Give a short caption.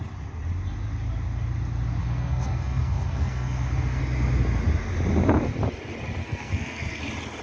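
Articulated city bus driving past close by.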